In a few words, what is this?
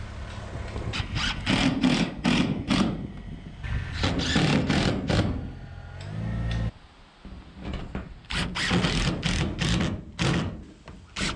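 impact driver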